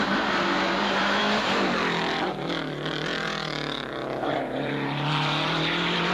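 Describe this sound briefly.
Rally car engines at full throttle, revving up and dropping back repeatedly through gear changes. The sound comes in several short pieces, each broken off by an abrupt cut.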